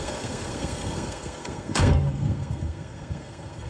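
Car hood slammed shut: a single sharp bang about two seconds in, followed by a short low ring.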